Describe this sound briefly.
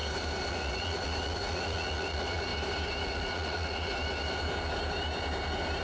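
Several diesel-electric freight locomotives idle together. Their engines make a steady low rumble, with constant high whining tones on top.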